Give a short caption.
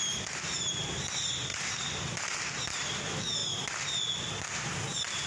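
Firecrackers going off in irregular sharp cracks, over a steady crowd-and-street background.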